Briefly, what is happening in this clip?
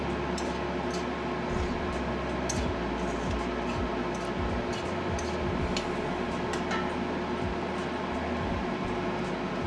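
A metal spatula scraping and clinking against a steel wok as fried rice is stirred, in scattered irregular taps.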